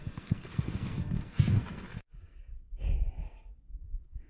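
Skis sliding and poles planting in snow, with irregular thumps under a steady rushing noise, cut off suddenly about two seconds in. Then a man breathing hard, two heavy breaths, from hauling a loaded pulk uphill on skis.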